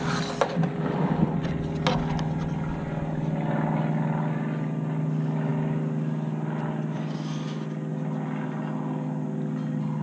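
Steady drone of a propeller airplane's engine overhead, with two light knocks about a half and two seconds in.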